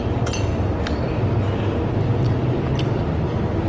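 Cutlery clinking against plates and glassware during a meal: about five light, sharp clinks spread across a few seconds, over a steady low background hum.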